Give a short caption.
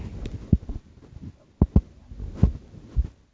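Handling noise: irregular soft knocks and rubs.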